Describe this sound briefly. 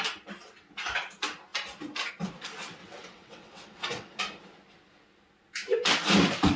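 A black poodle's claws and paws clicking and scuffing on wooden floorboards as it gets up and moves about, in two spells of quick taps.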